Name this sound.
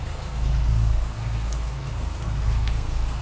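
rain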